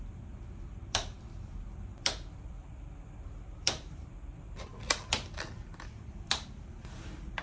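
Seven sharp clicks, unevenly spaced, from a cabin wall light switch and air-conditioner control-panel buttons being pressed, over a steady low hum.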